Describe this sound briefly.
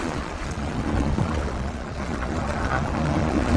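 Sea surf washing against rocks, swelling and easing, with wind rumbling on the microphone.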